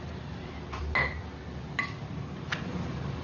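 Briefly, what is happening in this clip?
Wooden rolling pin rolling out ragi roti dough on a bare countertop: a low, uneven rolling rumble, with scattered sharp clicks and knocks as the pin and hands move on the counter.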